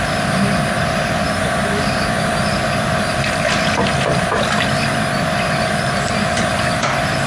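Steady background hum and hiss, with a few faint clicks around the middle and one sharp click near the end.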